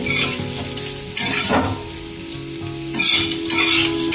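A metal spatula stirs and scrapes potato chunks, coconut and spice paste around a kadhai as they fry in oil. The sizzle is broken by a few scraping strokes and goes quieter for about a second in the middle.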